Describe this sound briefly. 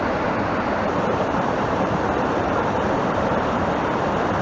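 Steady rushing of a fast whitewater mountain stream over boulders.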